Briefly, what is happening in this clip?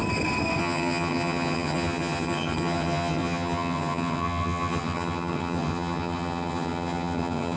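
Electric commuter train rolling past the platform, its wheels rumbling steadily on the rails.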